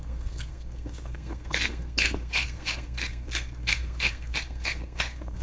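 Tall hand-twisted spice mill being turned over a dish, grinding in a run of short rasping strokes about three a second, starting a couple of seconds in.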